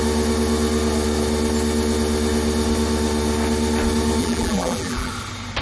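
Nespresso Vertuo capsule coffee machine brewing: a steady motor hum from the spinning capsule, which winds down with a falling pitch a little under five seconds in.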